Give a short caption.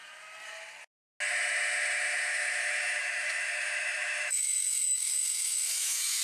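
Woodland Mills sawmill blade sharpener grinding a band blade.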